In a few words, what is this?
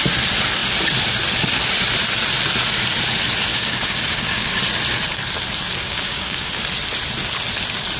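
frying pan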